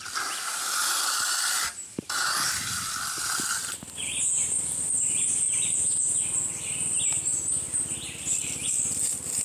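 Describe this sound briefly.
Outdoor ambience with a steady, high-pitched insect drone, pulsing slightly, plus a few faint scattered clicks.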